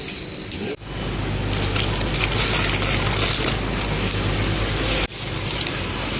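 Shop background noise with a steady low hum and the rustle of plastic produce packaging being handled. The sound changes abruptly twice, about half a second in and near the end.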